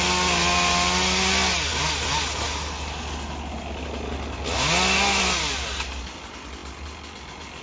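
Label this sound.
chainsaw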